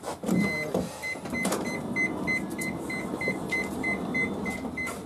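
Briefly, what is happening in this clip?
Plastic step trim panel on a Toyota Alphard's sliding-door opening being pressed and knocked into its clips, a run of sharp clicks and knocks.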